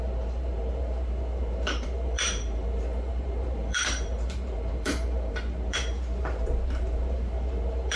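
Long metal spoon clinking against a small glass bowl while muddling fresh strawberries to press out their juice: about six sharp, ringing taps at uneven intervals, the loudest about three and a half seconds in.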